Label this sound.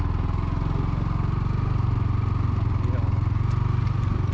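motorcycle engine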